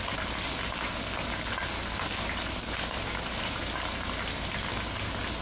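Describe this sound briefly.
Chicken and green chillies frying in oil in a karahi: a steady sizzle with scattered small pops and clicks, alongside a metal spoon stirring dry spices on a plate.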